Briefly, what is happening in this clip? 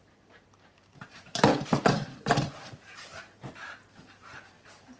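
A puppy playing with a toy.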